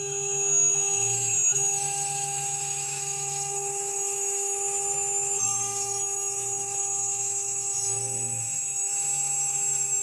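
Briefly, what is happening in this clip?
CNC router spindle at 12,000 RPM driving a 3 mm carbide endmill through polycarbonate: a steady high-pitched whine with the hiss of cutting.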